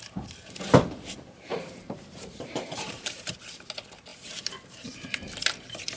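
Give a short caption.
Scattered small clicks, knocks and rustles of gloved hands working on a Mercedes Sprinter diesel's engine wiring harness and its plastic connectors, a few clicks louder than the rest.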